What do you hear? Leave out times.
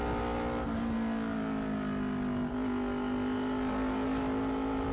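2019 Kawasaki Ninja 250's parallel-twin engine running through a very loud, tinny aftermarket exhaust, heard from the rider's seat. The revs climb and fall back again and again as the bike accelerates and shifts through the gears.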